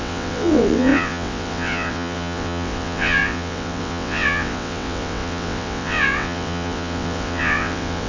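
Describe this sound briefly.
Clouded leopard meowing.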